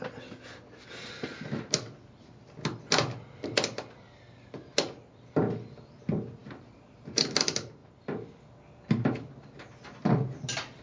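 Irregular knocks and clicks of hand work in a car's engine bay: tools, wires and parts being handled and set down against metal, a dozen or so sharp strikes spaced unevenly.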